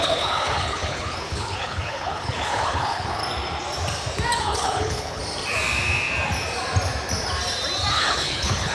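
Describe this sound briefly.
A basketball bouncing on a hardwood gym floor during play, with the chatter of players and spectators echoing through a large indoor hall.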